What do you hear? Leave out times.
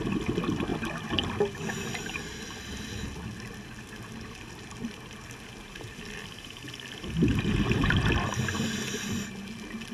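Scuba regulator exhaust bubbles rumbling and gurgling past an underwater camera housing, one loud burst with each exhalation.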